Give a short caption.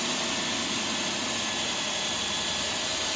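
Power drill with a long Armeg extension bit boring through a timber rail, in two long runs.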